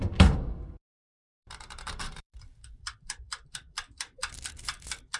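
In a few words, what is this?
oven timer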